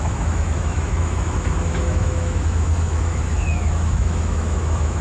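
Outdoor evening ambience of insects chirring in one steady high-pitched tone over a low rumble, with a faint short chirp about three and a half seconds in.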